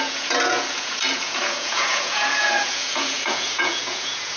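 Perforated stainless steel skimmer clinking against the steel frying pan and plate several times as fried bondas are lifted out of the oil, over a light sizzle of deep-frying oil.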